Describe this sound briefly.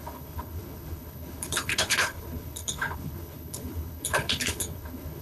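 Computer mouse clicks and keyboard keystrokes, scattered and mostly in quick clusters of two to four, as cells are selected, copied and pasted in a spreadsheet.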